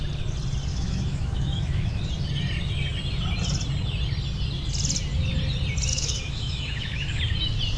Via S. Francesco, Serra De Conti AN, Italia - bird soundscape
in the small street at the beginning of the stairs where there are no house and you can properly hear the sound from the wood.
(xy: Sony PCM-D100)
Serra De Conti AN, Italy, 26 May 2018